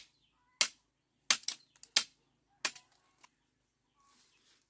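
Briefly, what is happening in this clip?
A hooked machete chopping into the green wood of a sapling's trunk.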